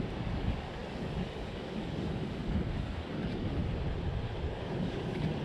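Waves washing against a rocky shoreline, with wind buffeting the microphone in a heavy, uneven low rumble.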